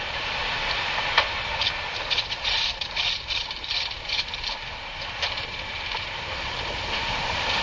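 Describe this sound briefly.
Off-road vehicle moving over a rough dirt trail.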